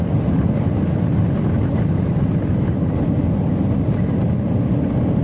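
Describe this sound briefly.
Jet airliner cabin noise in flight: a steady, deep rushing drone that does not change.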